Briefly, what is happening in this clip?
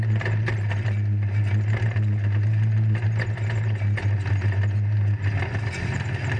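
Off-road race vehicle's engine running steadily under load, heard inside the caged cab, with constant rattling and knocking from the chassis and cage over rough dirt.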